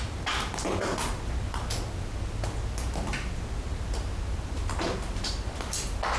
Maribor, adit, drops
old unused adit at river Drava in Maribor, dripping drops